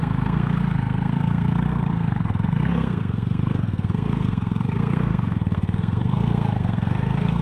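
Motorcycle engine running steadily at low revs as the bike crawls over a muddy, stony dirt track.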